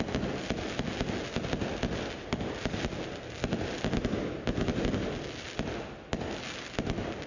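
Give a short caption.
Aerial fireworks display going off in a dense, unbroken barrage: rapid, overlapping bangs of bursting shells with only momentary breaks.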